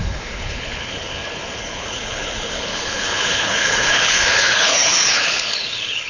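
Traxxas Rustler radio-controlled truck, geared 31/76 on a 3S battery, making a high-speed pass: the high whine of its electric motor and gears grows louder as it approaches, peaks about four and a half seconds in as it goes by, then drops in pitch and fades away.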